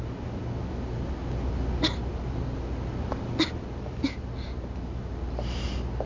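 A few sharp clicks, with a short hiss about five and a half seconds in and small ticks near the end, over a steady low hum.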